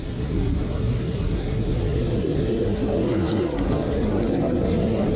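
Wind buffeting the microphone over the steady wash of surf breaking and running up a sandy beach.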